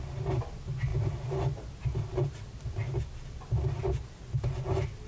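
Fine-tipped pen scratching on paper in short strokes, about two a second, each with a soft low tap, picked up very close to the microphone.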